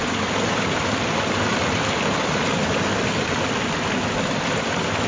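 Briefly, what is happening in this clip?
Waterfall water cascading, a steady, even rush.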